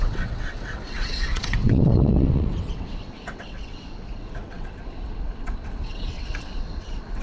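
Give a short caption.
Wild birds calling in rapid runs of quickly repeated high notes over a steady low background rumble.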